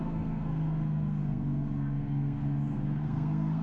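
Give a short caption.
Electric go-kart driving around the track, its motor tone rising and falling with speed, over rushing noise.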